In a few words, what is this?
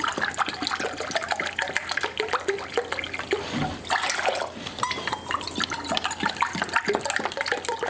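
liquid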